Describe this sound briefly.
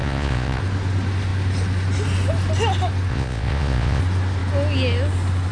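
Steady low rumble of a car's interior while driving at road speed, with faint passenger voices now and then.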